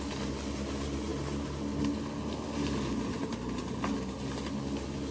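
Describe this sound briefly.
Makita XML11CT1 36-volt (two 18-volt battery) self-propelled lawn mower running steadily while cutting grass, its hum shifting slightly in pitch as the load changes.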